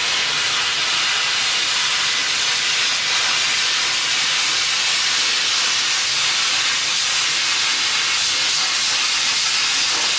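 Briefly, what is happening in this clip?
Oxy-fuel cutting torch scarfing a steel wear edge off a loader bucket.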